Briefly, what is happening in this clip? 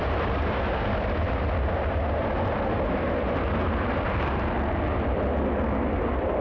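F-15 fighter jet's twin Pratt & Whitney F100 turbofans running at full afterburner on the takeoff roll: a loud, steady, deep rumble with hiss.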